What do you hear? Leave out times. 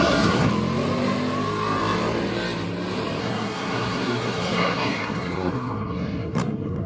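Muscle car engines revving hard with tyres squealing as the cars spin donuts.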